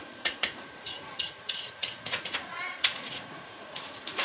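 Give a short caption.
Stick-welding arc from a Mitsushi 300S inverter welder, set to about 90 amps, crackling and popping in short irregular bursts as the electrode is struck and tacked on scrap steel.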